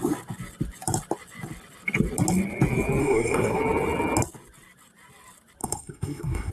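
Scattered mouse clicks, with a steady whirring and a faint rising whine for about two seconds midway.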